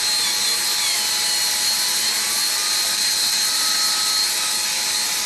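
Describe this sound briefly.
Handheld electric belt sander running on a solid-wood table top: a steady motor whine over the hiss of abrasive on wood, its pitch wavering now and then.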